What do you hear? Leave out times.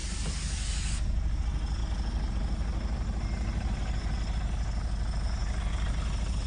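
Scania OmniCity CN94UA bus idling with an even low engine pulse.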